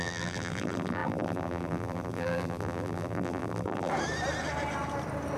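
Horses whinnying: two long neighs, one near the start and one about three and a half seconds in, with a shorter call between them, over the sound of horses trotting in a circus ring.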